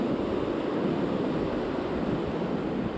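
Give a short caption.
Ocean surf washing up the sand and around the shins, swelling in two long surges with a lull between, with wind buffeting the microphone.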